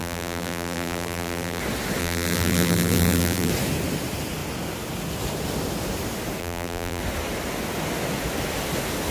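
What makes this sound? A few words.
sea waves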